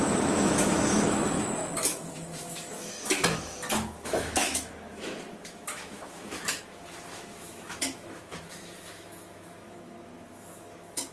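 A 1961 Schindler elevator running, its steady noise dying away about one and a half seconds in as the car stops. A string of clicks and clunks follows, with one more click near the end.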